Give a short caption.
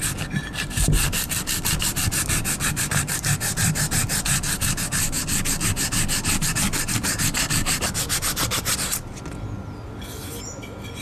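Hand sanding the bare aluminium housing of a vintage Stanley electric drill: rapid, even back-and-forth rubbing strokes.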